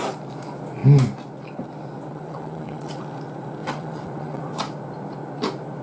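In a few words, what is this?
eating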